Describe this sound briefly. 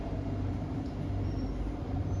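Cabin noise inside a Kawasaki C151B metro train running on its line and slowing into a station: a steady rumble of wheels on rail with a low motor hum.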